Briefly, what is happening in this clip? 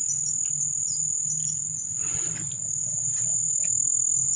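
A steady, high-pitched insect chorus.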